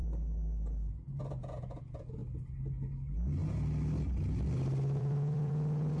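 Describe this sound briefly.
A 1979 Pontiac Firebird's V8 engine heard from inside the cabin while driving, with a steady low rumble.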